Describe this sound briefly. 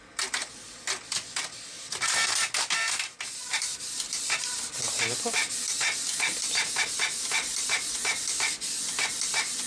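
Canon iP2770 inkjet printer running a test print.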